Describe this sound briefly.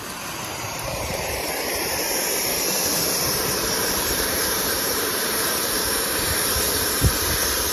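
Gauge 1 live-steam SECR D class locomotive hissing steam as it runs.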